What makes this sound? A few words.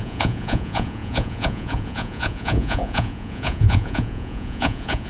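knife chopping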